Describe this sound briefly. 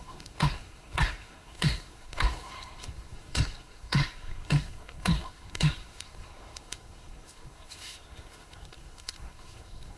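A blade chopping into wood.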